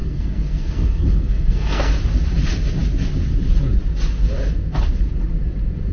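Chinese high-speed bullet train running, a steady low rumble heard inside the passenger car, with a few brief clicks.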